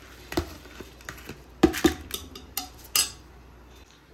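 Steel spoon clinking and scraping against an aluminium cooking pot and a bowl as rice is added to boiling stock: a string of sharp metal knocks, the loudest pair about two seconds in.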